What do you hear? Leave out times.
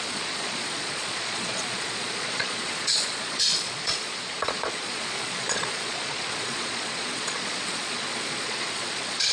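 Light metal-on-metal taps and clinks as a thin wire is worked against the steel head of a claw hammer, in three groups of several quick strikes, with a steady hiss throughout.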